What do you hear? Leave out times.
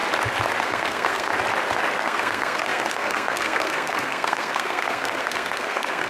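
Audience applauding: many hands clapping, dense and steady.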